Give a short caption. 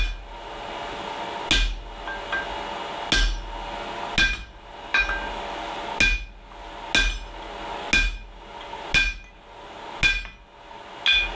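Hammer blows on a handled top tool driven into hot steel on a blacksmith's anvil, about thirty sharp metallic strikes, each with a bright ring.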